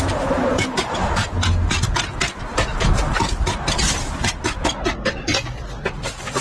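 An irregular run of sharp cracks and snaps, a few a second: dry, dead weeds and sticks breaking and rattling as they are pulled and cleared off concrete.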